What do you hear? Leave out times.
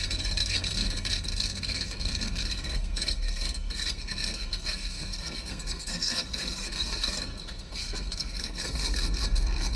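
Hyundai Robex 220LC-9A tracked excavator travelling on its steel crawler tracks, the track links scraping and rattling over the engine's running, growing steadily louder as the machine approaches.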